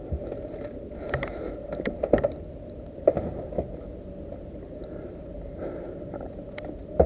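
Scattered sharp knocks and clicks: a cluster about one and a half seconds in, a couple more soon after, and another cluster near the end, over a steady low hum.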